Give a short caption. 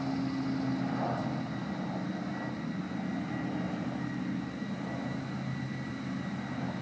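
New Holland self-propelled forage harvester running steadily under load while chopping maize, with a tractor running alongside: a deep engine drone under a steady high whine.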